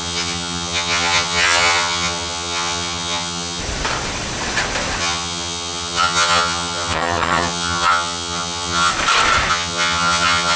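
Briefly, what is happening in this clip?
Wires being stuffed into a fluorescent light fixture's sheet-metal wire channel: irregular metallic clicks and clatter.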